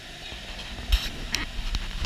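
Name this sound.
knocks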